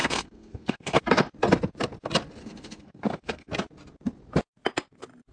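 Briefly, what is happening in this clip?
Restocking handling sounds.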